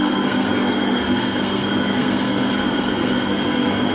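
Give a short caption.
Sieg C1 mini lathe running steadily, boring out a hole in a solid steel part.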